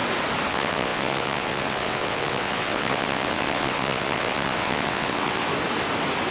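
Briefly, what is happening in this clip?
Mountain river water rushing through a narrow rocky gorge, a loud, steady, even roar of rapids.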